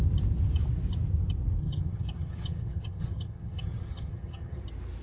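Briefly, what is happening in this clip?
Car cabin noise.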